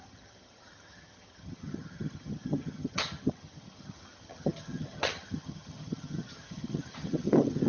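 Two sharp, crisp cracks of golf clubs striking balls, about two seconds apart, from other golfers hitting. Under them, from about two seconds in, a low irregular buffeting noise on the microphone.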